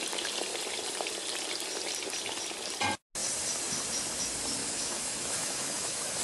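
Potato pieces deep-frying in hot oil in a cast-iron kazan: a dense, crackling sizzle. It cuts out briefly about three seconds in, then carries on steadier.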